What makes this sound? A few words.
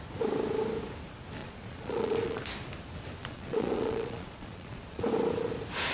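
cat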